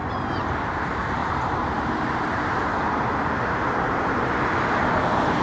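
Road traffic noise: a steady rushing sound of passing vehicles that grows slowly louder toward the end.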